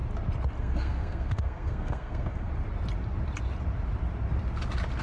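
Steady low hum inside a car cabin, with a few short sharp clicks and soft crackles from a man eating a fish sandwich close by.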